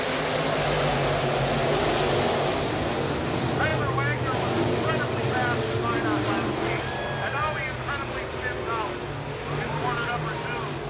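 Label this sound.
race cars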